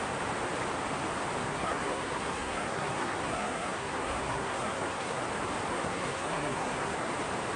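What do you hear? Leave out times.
River current rushing steadily past a rocky bank, a constant even wash of water noise.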